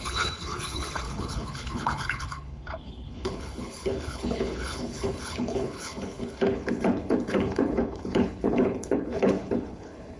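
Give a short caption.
Wooden spatula stirring and scraping milk and corn flour in a saucepan, the flat blade rubbing the bottom and sides of the pan.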